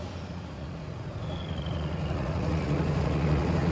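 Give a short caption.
John Deere pulling tractor's engine running at full throttle with a steady high note while it drags the weight-transfer sled, joined by heavy tyre and dirt noise.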